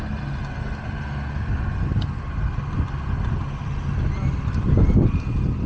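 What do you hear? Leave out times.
Rumble and rattle of a rental bicycle with a wire front basket ridden over paving stones, with wind buffeting the handlebar-mounted microphone.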